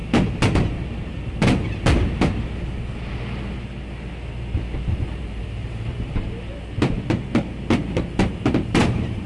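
Aerial firework shells bursting in a display: sharp bangs in quick clusters over a steady low rumble. There is a lull in the middle, then a fast run of bangs in the last few seconds.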